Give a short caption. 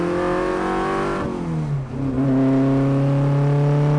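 A classic racing car's engine, heard from on board at a steady level, pulls hard through the gears.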